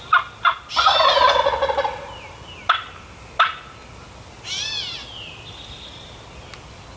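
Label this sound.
turkey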